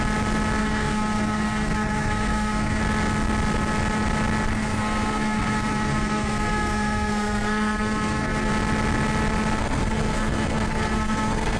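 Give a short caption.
Electric RC plane's pusher motor and propeller running steadily in flight, a constant drone with a whine of a few steady tones over a hiss of wind and noise.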